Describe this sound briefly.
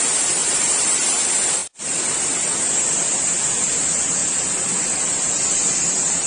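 Waterfall rushing steadily, water crashing onto rocks.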